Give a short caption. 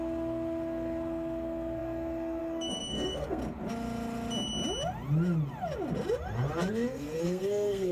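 Stepper motors of a CNC machine driving its axes through an automatic touch-probe cycle that finds a block's zero point.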